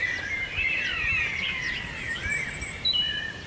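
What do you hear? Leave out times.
Several songbirds singing at once, short whistled and chirping phrases overlapping, over a low steady background rumble.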